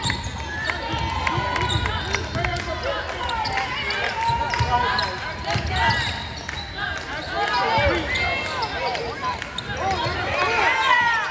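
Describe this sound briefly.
A basketball being dribbled on a hardwood court, with sneakers squeaking as players run and cut, and voices of players and coaches calling out over the play.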